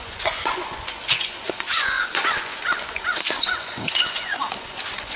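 Scattered sharp knocks, like tennis balls bouncing on the court, with a few short, harsh bird calls about one and a half and two and a half seconds in.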